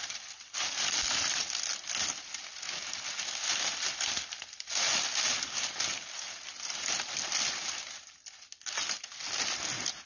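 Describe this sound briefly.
Dry brushwood twigs and branches rustling and crackling as they are handled and pushed together into a bundle.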